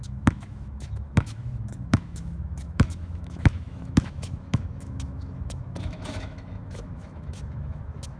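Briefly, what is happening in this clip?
Basketball dribbled on a concrete driveway.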